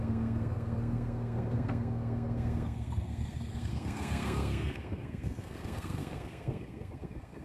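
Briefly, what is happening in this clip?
JCB 3DX backhoe loader's diesel engine running steadily as the machine drives.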